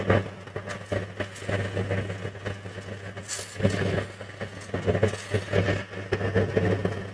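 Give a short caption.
Electric linisher (belt sander) running with a steady motor hum, with irregular surges of sanding noise as small wooden pieces are pressed against the belt.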